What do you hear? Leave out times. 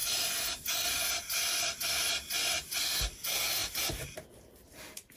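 Air hissing from a powder coating gun spraying powder: two long steady blasts.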